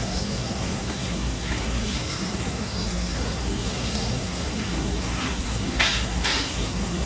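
Steady background hiss and hum, with two brief scratchy clicks close together about six seconds in as tweezers work the pins of a small wire connector.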